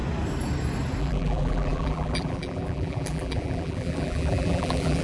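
Steady rumble of road traffic heard from an outdoor street-side table, with a few light clicks in the middle.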